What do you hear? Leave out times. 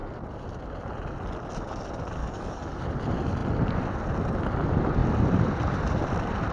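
Rumble and crunch of an off-road electric skateboard's pneumatic tyres rolling over wet gravel and dirt, with wind buffeting the microphone.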